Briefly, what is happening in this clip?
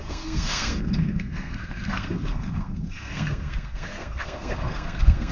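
Water sloshing and trickling around a small boat at sea, over a steady low rumble.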